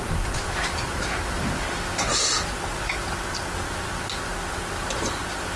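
A few faint, scattered clicks and ticks over quiet room tone, with a short hiss about two seconds in.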